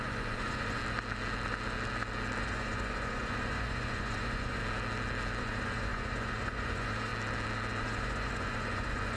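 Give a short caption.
Quicksilver Sport 2S ultralight's engine and propeller running steadily in flight, heard from inside the open cockpit.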